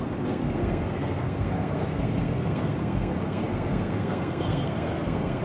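Concrete pump truck running while it pumps concrete through its discharge hose. A loud, steady engine drone with a regular low thump a little more than once a second.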